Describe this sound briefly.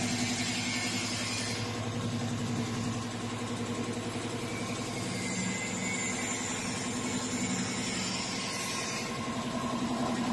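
Air compressor running steadily throughout.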